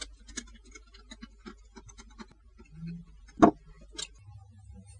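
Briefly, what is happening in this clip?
Small scattered clicks and taps of metal parts being handled: nichrome heater coil leads fitted into screw terminals and a screwdriver tightening a terminal screw.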